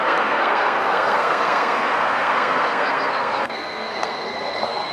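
A steady rushing noise cuts off abruptly. Then a BLS double-deck electric train's motor whine sits under a steady high tone, with several tones falling slowly in pitch as the train slows, and a single click.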